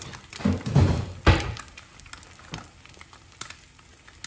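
Goose egg frying in oil in a non-stick pan, with a light scattered crackle and sizzle. About half a second in comes a short louder low-pitched stretch, then a single sharp knock.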